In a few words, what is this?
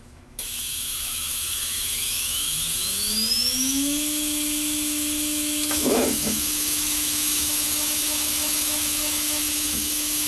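CNC router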